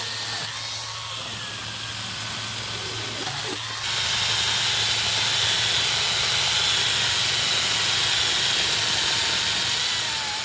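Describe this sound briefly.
Battery-powered electric angle grinder fitted with a chainsaw bar and chain, running and cutting through branches and small tree trunks, in several cut-together shots.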